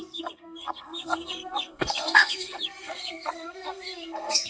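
Newly hatched chicks peeping in quick, high, falling notes while the mother hen clucks low and repeatedly under them. A sharp knock comes about two seconds in, followed by a louder burst of calling.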